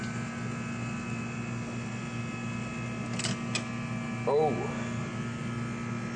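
Self-serve soft-serve frozen yogurt machine running with a steady low hum while it dispenses into a cup. Two light clicks come a little after three seconds in.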